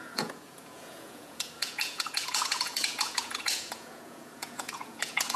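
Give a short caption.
Face-paint kit being handled: light clicks and clatter of paint pots and brushes. A couple of single clicks come first.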